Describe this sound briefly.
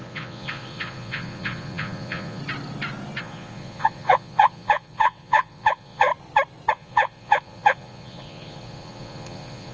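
Wild turkey yelping.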